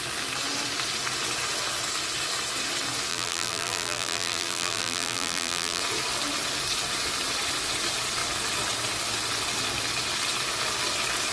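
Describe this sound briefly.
Beef steaks marinated in mustard and seasonings sizzling steadily as they fry in oil in a nonstick pan.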